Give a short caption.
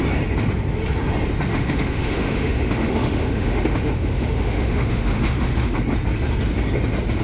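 Freight train cars rolling past in a steady, loud rumble, with occasional clicks from the wheels.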